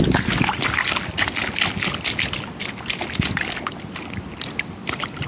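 A toddler's rubber rain boots splashing in a shallow puddle: a big splash at the start, then quicker small splashes and slaps of water that tail off.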